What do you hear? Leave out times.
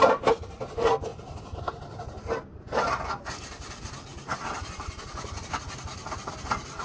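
Wire brush scrubbing a truck radiator's metal top tank: short scraping strokes.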